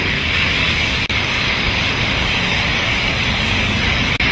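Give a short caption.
Traffic driving through a flooded street: a steady hiss and swish of tyres through standing water over low engine rumble.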